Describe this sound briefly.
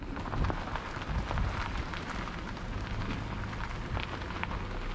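SUV wading through a shallow, stony river: water splashing and churning around the wheels over a steady low rumble of engine and tyres.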